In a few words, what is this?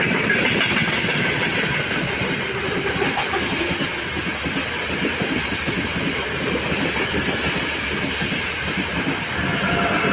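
freight train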